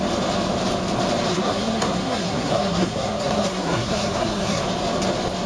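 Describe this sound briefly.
Grape receiving hopper (conquet) with its screw auger turning, feeding destemmed red grapes: a steady mechanical running noise.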